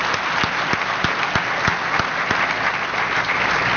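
Audience applauding, with one pair of hands close to the microphone clapping steadily at about three claps a second through the first half; the applause dies away near the end.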